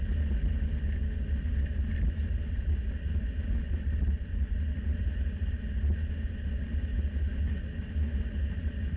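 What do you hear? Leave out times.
Steady wind rumble on a bicycle-mounted camera's microphone while riding.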